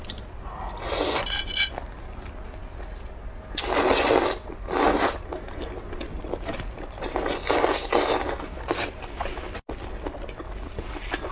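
Close-up eating sounds of someone biting and chewing sauce-coated octopus legs: several wet, noisy bursts, each up to about a second long, with quieter chewing between.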